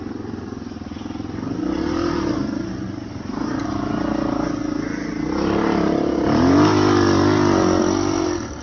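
Honda XR250's single-cylinder four-stroke engine running under load, its revs rising and falling with the throttle, climbing to the loudest point about six and a half seconds in and easing off near the end.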